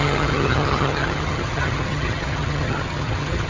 Zhongshan District, Taipei City - on the Road
walking on the road, Environmental sounds, Traffic Sound, Binaural recordings, Zoom H4n+ Soundman OKM II
Zhongshan District, Taipei City, Taiwan